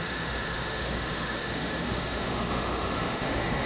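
Ultra Micro Icon A5 RC plane's small electric motor and propeller whining steadily in flight, heard close up through the onboard camera with air rushing past; the whine rises slightly in pitch near the end.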